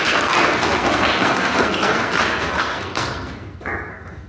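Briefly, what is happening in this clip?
An audience applauding.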